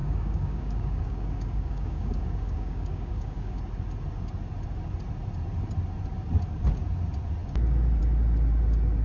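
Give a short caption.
Road and engine noise inside a moving car: a steady low rumble that shifts abruptly in level a couple of times.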